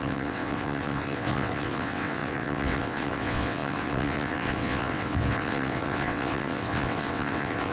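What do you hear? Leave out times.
Creamy coconut sauce with mussels bubbling at a simmer in a frying pan.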